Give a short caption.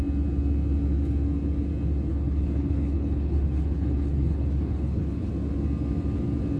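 Jet airliner's turbofan engines heard from inside the cabin during takeoff and climb-out, a loud steady rumble with a steady hum.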